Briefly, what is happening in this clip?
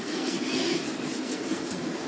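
Foundation brush blending liquid foundation and concealer over the skin of the face: soft, repeated scratchy brushing strokes over a faint steady hum.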